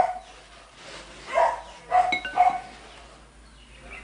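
A dog barking: four short barks, the last two close together.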